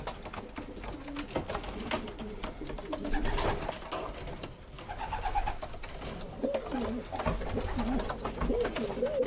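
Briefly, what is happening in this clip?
Racing pigeons cooing in their loft: many low, wavering coos from several birds overlapping throughout.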